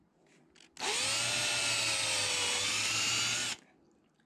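Electric drill drilling a small hole into a wooden hiking stick at the edge of a metal medallion: the motor whines up in pitch and runs steadily for under three seconds, then stops. A short sharp click near the end.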